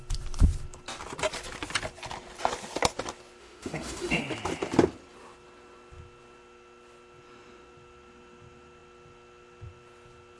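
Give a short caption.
Plastic wrap torn and crinkled and cardboard handled as a trading-card hobby box is unwrapped and opened, with foil packs pulled out and set down in stacks with light knocks on the table.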